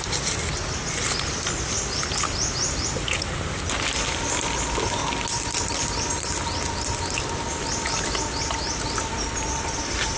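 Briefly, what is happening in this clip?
Forest ambience with insects chirping in a fast, even, high-pitched pulsing, broken by occasional sharp clicks.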